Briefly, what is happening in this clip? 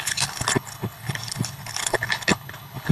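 Paper and packaging of a fountain pen box being handled.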